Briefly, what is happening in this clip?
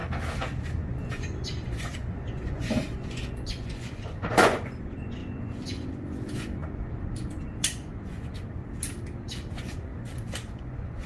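Scattered metallic clicks and clinks of hand tools and parts being handled on an engine cylinder head.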